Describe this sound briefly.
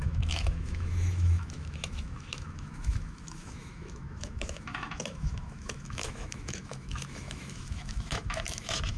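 Fillet knife cutting along an opaleye on a wooden cutting board, slicing through skin, scales and rib bones in many irregular sharp ticks and scrapes.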